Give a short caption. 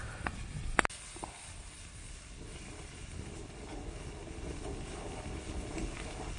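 Low outdoor rumble with scattered clicks and light scrapes of a metal spatula and tongs on a wire grill grate as fish fillets are turned over a wood fire.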